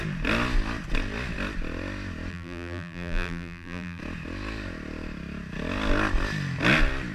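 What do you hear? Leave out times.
Dirt bike engine revving up and down again and again as it is ridden around a rutted dirt track, heard from the rider's helmet. Several sharp knocks and clatter cut in along the way.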